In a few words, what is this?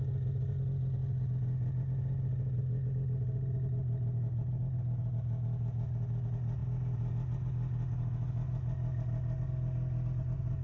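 snowmobile engine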